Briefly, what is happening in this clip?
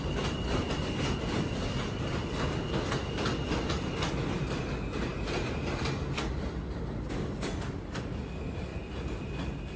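New York City subway train of R160 cars moving along curved elevated track: a steady rumble with repeated clicking of the wheels, and a long high steady squeal from the wheels that drops out and returns several times.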